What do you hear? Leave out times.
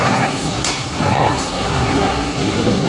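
Play growling from a Rottweiler and a Newfoundland puppy as they pull against each other on a rope tug toy.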